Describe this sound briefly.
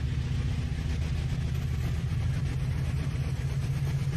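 Diesel-electric locomotive hauling a passenger train past at close range.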